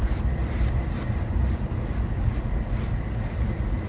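Pencil scratching on paper as two small circles are drawn, a quick run of short, soft strokes.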